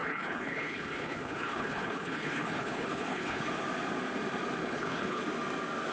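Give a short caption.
Budd-built Baltimore Metro subway train running into an underground station: a steady rumble of wheels on rail.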